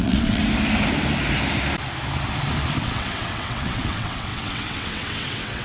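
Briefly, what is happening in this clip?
Vehicles driving through a flooded street: engines running and tyres throwing up sheets of water, with two loud rushes of splashing as vehicles pass.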